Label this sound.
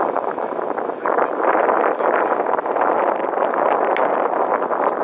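football punt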